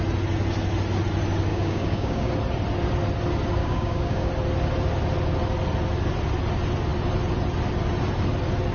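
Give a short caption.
Track-laying machine running steadily inside a rail tunnel, its engine and sleeper conveyor making an even, continuous machine noise with a low hum.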